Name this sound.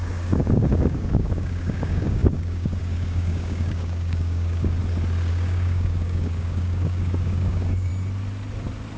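pickup truck engine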